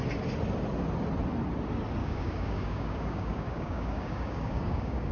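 Kawasaki KLX230S's air-cooled single-cylinder four-stroke engine idling steadily.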